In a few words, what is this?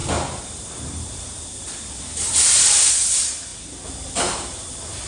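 floor sweeping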